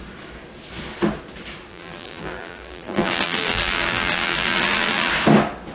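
A long wooden cubby shelf being slid across a laminate floor on a cloth: a light wooden knock about a second in, a couple of seconds of scraping hiss, then a sharp wooden knock, the loudest sound, a little after five seconds, with a smaller one just after.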